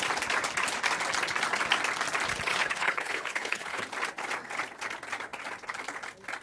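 Audience applauding, a dense run of many hands clapping that thins out and fades away near the end.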